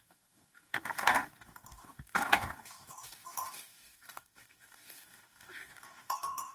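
Cattle at a bamboo gate: two loud breathy snorts a second apart, about a second in, with light bell-like clinks on and off that grow busier near the end.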